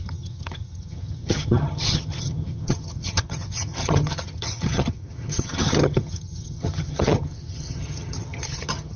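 Irregular knocks, taps and rustles of handling, with a handful of sharp knocks between about one and a half and seven and a half seconds in, over a low steady hum.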